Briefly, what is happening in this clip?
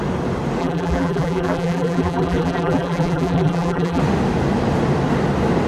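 Train of R42 subway cars running through the station without stopping.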